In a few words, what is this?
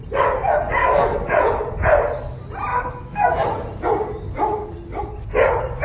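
dog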